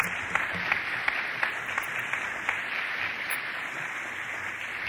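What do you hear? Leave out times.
Audience applauding.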